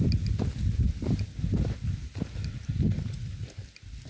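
Footsteps walking on dry, cracked earth: a run of uneven dull thuds, about two a second.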